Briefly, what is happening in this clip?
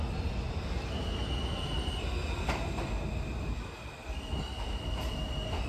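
R160 subway train pulling into the station and slowing, with a deep steady rumble from the cars and wheels.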